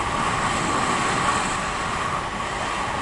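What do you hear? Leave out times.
Skis running and scraping over groomed, hard-packed snow at speed, with wind rushing over the camera's microphone: a loud, steady rushing hiss.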